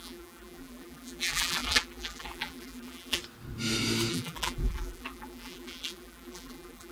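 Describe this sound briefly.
Pages of a paper notebook with glued-in worksheets being turned by hand.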